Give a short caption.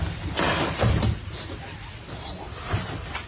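Several sharp knocks and thuds.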